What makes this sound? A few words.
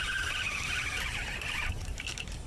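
fishing reel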